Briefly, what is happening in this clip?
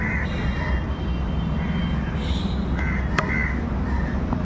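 Crows cawing repeatedly over a steady low background rumble.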